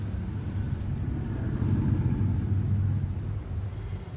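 Steady low electric-motor hum with a noisy rush over it, a little louder around one and a half seconds in, as from a belt grinder running.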